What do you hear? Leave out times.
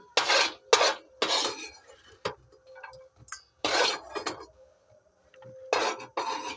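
Metal spoon scraping and clinking against a pan and a stainless steel bowl in irregular strokes with short pauses, as freshly fried peanuts are scooped into the bowl.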